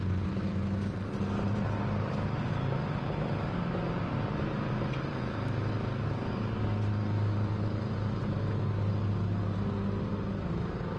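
A steady, loud low mechanical rumble with a hum, like a running engine.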